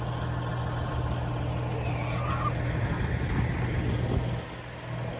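Semi truck's diesel engine idling with a steady hum, which drops in level about four and a half seconds in.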